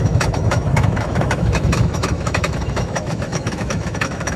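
Wooden roller coaster train running on its track: a steady low rumble with rapid, irregular clacking.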